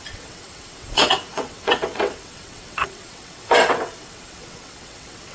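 Metal spoon clinking and scraping against a glass bowl as chopped vegetables are stirred: a run of uneven sharp clinks, the loudest about three and a half seconds in.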